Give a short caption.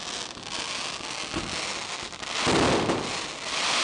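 Fireworks barrage.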